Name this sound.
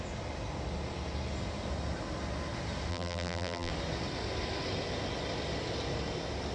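background noise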